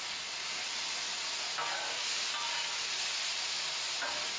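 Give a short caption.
Black beans with onion and garlic sizzling steadily on a Blackstone flat-top steel griddle as they heat, while a metal spatula scrapes and taps across the hot steel, stirring and spreading them. The sharp clicks come scattered through.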